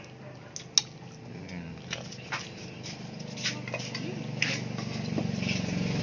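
A fork clicks and scrapes against a plastic pot of instant noodles as they are eaten, with one sharper click about half a second in. In the second half a motor vehicle engine, likely a motorcycle, grows steadily louder.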